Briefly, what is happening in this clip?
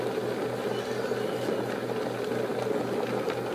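Steady white-noise track.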